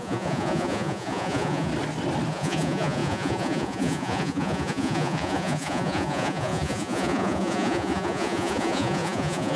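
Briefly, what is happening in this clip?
Flaming fire poi spun on chains, a steady rushing whoosh of burning wicks swinging through the air, with faint scattered clicks.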